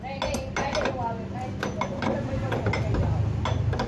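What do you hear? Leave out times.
Steel ring spanner clinking against a bolt head as it is worked round to loosen the bolt.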